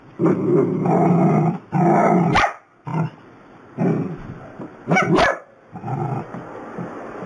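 A dog growling and barking in short, irregular stretches, with three sharp knock-like clicks, the loudest sounds, near the middle.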